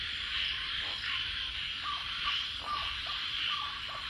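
An owlet calling a few short, clipped notes over a steady chorus of night insects.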